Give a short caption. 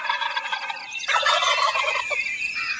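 Domestic turkeys gobbling and calling.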